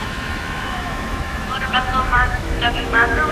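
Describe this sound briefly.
Indistinct voices talking, too unclear to make out words, over a steady low rumble.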